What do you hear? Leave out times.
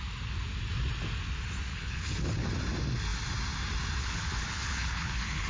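Steady rumble of a freight train rolling along the line.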